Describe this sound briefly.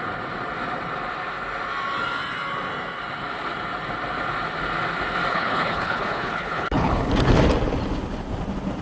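Vehicles on the move: first a motorcycle at highway speed.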